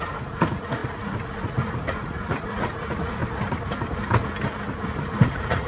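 Rail bike rolling along the railroad track while coasting: a steady rolling noise with irregular clicks and knocks.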